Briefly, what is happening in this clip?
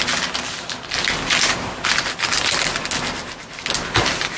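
Hands rubbing and smoothing freshly glued paper onto a glassine envelope.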